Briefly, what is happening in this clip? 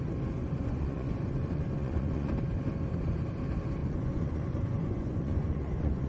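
2018 Honda Africa Twin's 998 cc parallel-twin engine running as the motorcycle rides along, under steady wind and road noise.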